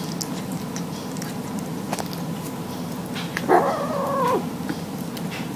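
A kitten lets out one angry yowl of about a second, about halfway through, rising in pitch and then dropping. It is a protest at being disturbed while eating.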